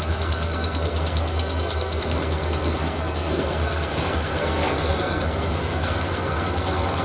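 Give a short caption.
Diesel locomotive engine running steadily with a deep, even drone.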